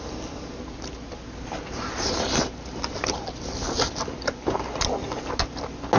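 Close-up chewing of a river oyster, with soft wet mouth clicks and smacks scattered through, and one sharp knock about six seconds in.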